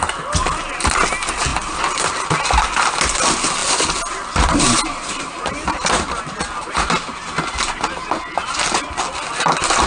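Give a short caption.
Hands in gloves handling trading-card packs and boxes: crinkling and tearing of wrappers with scattered light clicks and taps throughout.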